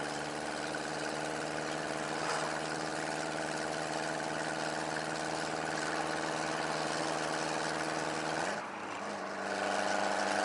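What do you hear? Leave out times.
Subaru Sambar TT kei truck's 660 cc four-cylinder engine running through a home-made split-manifold dual exhaust with Caubton-style mufflers, a deep rumbling note heard from inside the cab.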